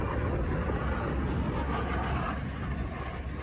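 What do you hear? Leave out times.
Steady roar of Blue Angels jets passing overhead in formation, mixed with wind buffeting the microphone.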